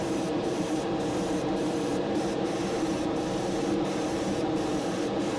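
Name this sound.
primer spray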